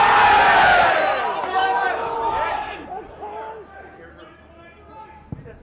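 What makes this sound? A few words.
crowd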